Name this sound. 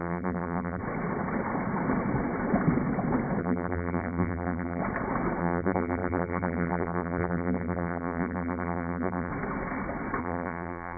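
flowing water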